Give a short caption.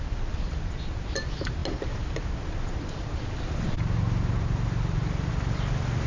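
Outdoor garden ambience: birds chirping on and off over a steady background hiss and rumble.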